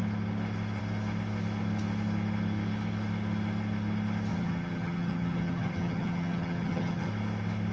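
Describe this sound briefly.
Steady low electrical hum inside a standing Seibu train car, set 2085F.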